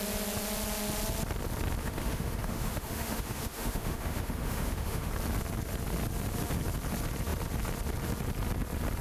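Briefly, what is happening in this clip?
DJI F550 hexacopter in flight heard from its onboard GoPro: a loud, steady rumble of propeller wash and wind on the microphone.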